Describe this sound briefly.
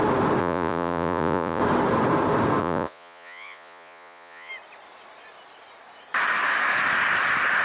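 Steady road and engine noise inside a moving car's cabin.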